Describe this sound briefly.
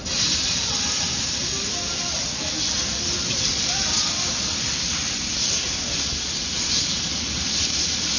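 Red-marinated meat and pork belly sizzling on a hot tabletop Korean barbecue grill plate: a steady high hiss of frying.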